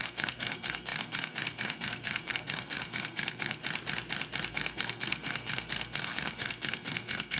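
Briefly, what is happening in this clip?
Model two-cylinder marine compound steam engine running steadily clockwise, its exhaust chuffing and valve gear clicking in a rapid, even beat.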